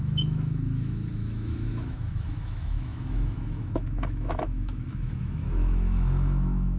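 A motor vehicle engine running, a steady low rumble that grows louder for about a second near the end. A few light clicks come about four seconds in.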